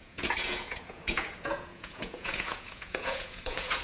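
Chopped bacon sizzling in hot fat in a wok while a metal spoon stirs and scrapes it, knocking against the pan a few times. The loudest scrape comes about half a second in.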